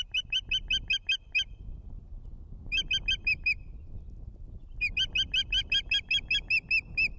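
Osprey calling in three runs of rapid, high, repeated chirps. The first run has about nine notes, the second is short, and the longest comes near the end. A steady low rumble runs underneath.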